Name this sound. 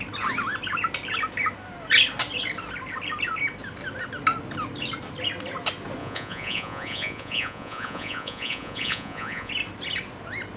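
budgerigar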